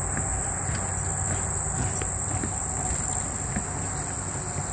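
Insect chorus: a steady, unbroken high-pitched trill, with a few faint taps.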